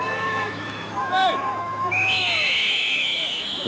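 Voices shouting across the field, then a referee's whistle blown in one long, shrill blast starting about two seconds in as the play ends in a pile-up.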